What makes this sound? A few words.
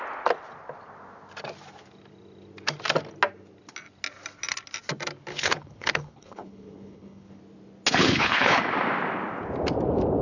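suppressed rifle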